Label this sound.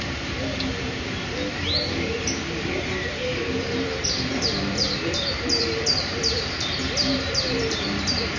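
wren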